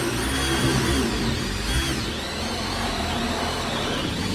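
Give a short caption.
Cordless drill boring a hole down through the wooden floor, running continuously with its motor pitch dipping now and then as the bit loads up.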